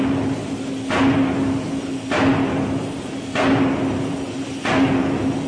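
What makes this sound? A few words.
forging hammer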